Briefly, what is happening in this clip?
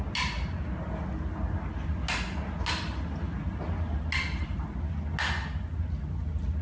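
Sharp knocks of a kitchen utensil against a dish, five of them at irregular intervals, over a low steady hum.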